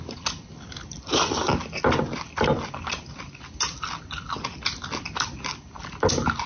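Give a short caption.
Close-miked eating sounds of a person chewing chicken and mustard greens in coconut-milk sauce, with many short wet mouth clicks scattered irregularly through the chewing.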